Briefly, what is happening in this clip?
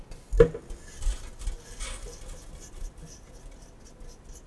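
Stainless steel test sieves and a metal pan clinking and scraping against each other as dry fine aggregate is tipped into the top of a stacked sieve set. The light clinks are scattered.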